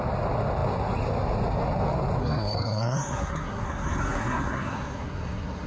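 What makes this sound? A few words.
bus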